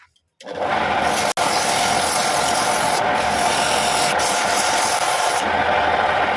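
Homemade wood lathe starting up about half a second in and running steadily, with a hand-held turning tool scraping against the spinning wooden lid. The scraping hiss breaks off briefly twice and stops about five and a half seconds in, leaving the lathe running on its own.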